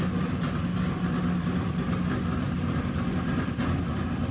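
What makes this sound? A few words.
car engine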